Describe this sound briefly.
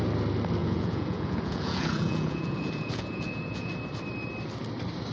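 Yamaha FZ motorcycle's single-cylinder engine running at riding speed, heard from on the bike.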